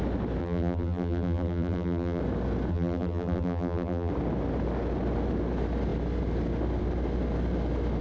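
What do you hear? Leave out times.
Speedboat engine running steadily at speed, a constant low drone, with wind buffeting the microphone.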